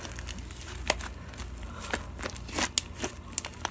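Homemade slime being kneaded and squeezed by hand, giving off irregular small clicks and pops as air pockets burst in it.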